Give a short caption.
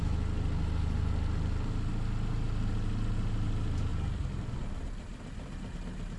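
Small boat's outboard motor running steadily.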